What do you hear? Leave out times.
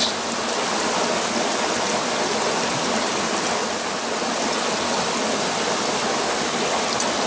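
Small rocky creek running, a steady rushing of water.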